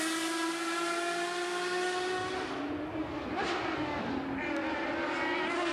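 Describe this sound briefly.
Ferrari FXX Evoluzione's V12 engine at high revs on track.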